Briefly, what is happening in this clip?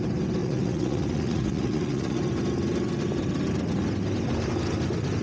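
Harley-Davidson Heritage Softail's V-twin engine running as the bike rides through a village street, its exhaust sound carrying between the houses.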